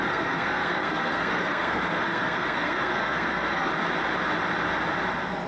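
Analogue TV static hiss: a steady white-noise rush that cuts off abruptly near the end.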